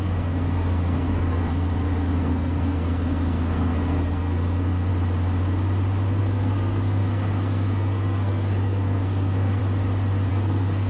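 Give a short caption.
Single-engine aerobatic plane's piston engine and propeller droning steadily, heard from the cockpit.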